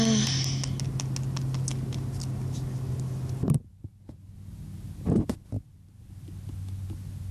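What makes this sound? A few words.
hum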